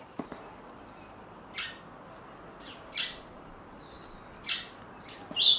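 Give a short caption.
A small bird chirping.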